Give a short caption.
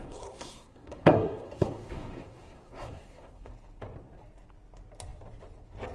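Varnished deck rope being pulled by hand through an 8 mm hole in a kayak's wooden gunwale, rasping against the wood in a series of pulls.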